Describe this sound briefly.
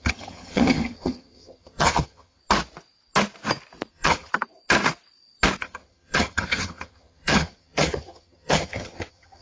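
Machete chopping into a green bamboo pole on a wooden stump.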